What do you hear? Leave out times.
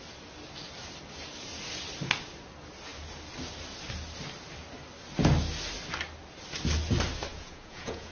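A cat's paws swiping under a door, rubbing and scraping against the carpet and a sheet of paper.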